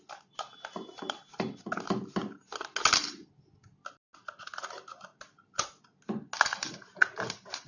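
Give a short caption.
Small screwdriver turning screws out of the circuit board inside a plastic speaker housing. Irregular small clicks, scrapes and rustling as the case and its wires are handled.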